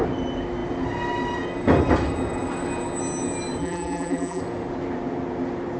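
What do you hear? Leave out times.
JR East 115 series electric train standing at the platform, its underfloor equipment humming steadily.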